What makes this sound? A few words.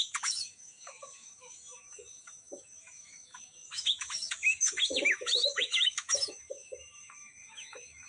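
songbird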